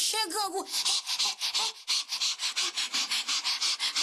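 A fast, even run of short scratchy strokes, about five a second, after a brief spoken word.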